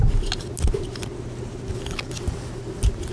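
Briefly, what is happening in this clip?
Carving knife shaving thin slices off a bar of soap, with a few short crisp cuts and clicks.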